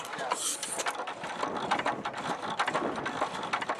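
Economy 4 HP hit-and-miss gas engine running, heard close up as a dense, rapid clicking and clattering of its gears and valve linkage, with a brief hiss just under half a second in.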